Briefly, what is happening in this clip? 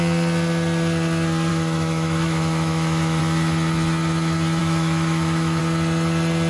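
Motorcycle engine held at a steady high rev under constant throttle for a timed test run, its pitch unchanging throughout.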